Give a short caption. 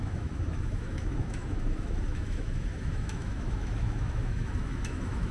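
City street traffic: a steady low rumble of passing cars and other road vehicles, with a few faint sharp clicks now and then.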